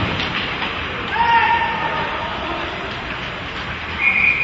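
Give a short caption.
Live ice hockey in a small arena under a steady hiss of rink noise.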